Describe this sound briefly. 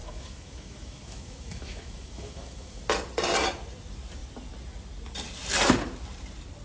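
A long-handled iron fire tool scraping over the hearth floor and clinking as it drags glowing embers out of the fire and under a gridiron.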